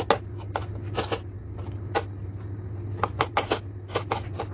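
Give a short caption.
Kitchen knife dicing peeled tomatoes on a cutting board.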